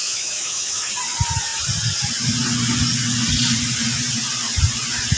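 Steady high hiss of background noise, with scattered low bumps and thumps of handling from about one and a half seconds in and a faint low hum beneath them.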